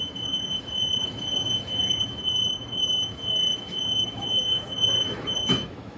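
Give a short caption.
Door-closing warning on a Transperth B-series electric train.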